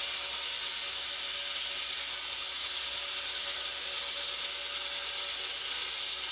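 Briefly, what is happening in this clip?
Excavator-mounted Echidna tunnel saw wet-cutting a concrete block with its large diamond blade: a steady, high-pitched grinding of the spinning blade biting into the concrete, with a few steady tones beneath.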